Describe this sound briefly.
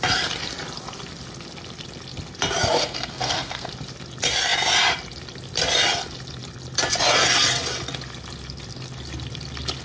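Slotted stainless-steel spoon stirring a boiling tender-coconut halwa mixture in a steel pot: irregular scrapes of metal against the pot over a steady bubbling sizzle.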